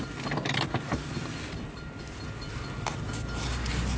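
Clicks and light rattles of handling inside a car cabin, over a low engine hum that grows louder near the end.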